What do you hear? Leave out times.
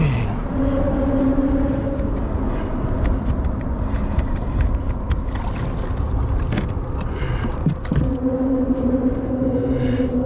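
Motorboat engine droning at a steady pitch, fading in and out over several long stretches, over a low rumble of wind and water, with scattered sharp clicks and knocks.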